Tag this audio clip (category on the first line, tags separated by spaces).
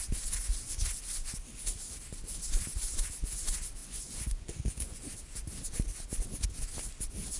Sound effects > Human sounds and actions
field-recording hand human shaking movement fingers sliding